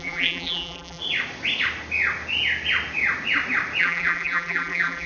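Superb lyrebird singing: a few whistled notes, then a fast run of about a dozen descending sweeps that speeds up.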